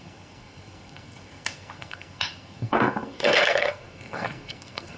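Two sharp clicks of dog nail clippers, the second with a short metallic ring, then a loud burst of crinkly, crunchy rummaging as a hand digs into a plastic tub, and a few faint ticks near the end.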